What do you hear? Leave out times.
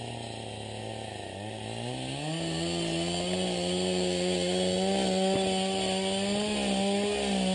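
Husqvarna 365 SE 65 cc two-stroke chainsaw engine driving a Lewis chainsaw winch. It runs at high revs, drops to a low speed.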